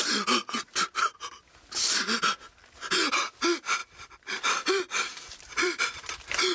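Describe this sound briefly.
A man snoring heavily in his sleep.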